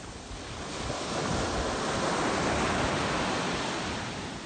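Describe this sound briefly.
Small ocean waves breaking and washing up a sandy beach at the water's edge. There are two waves, each a rush of surf that swells and fades.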